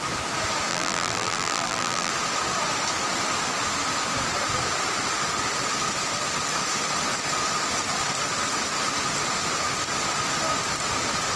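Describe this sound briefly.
Torrential rain and rushing floodwater making a loud, steady, even noise, with a thin steady high tone running through it.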